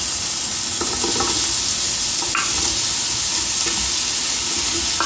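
Diced bacon frying in olive oil in an aluminium pot, a steady sizzle. Three sharp clicks come from the wooden spoon as diced calabresa sausage is pushed off a cutting board into the pot.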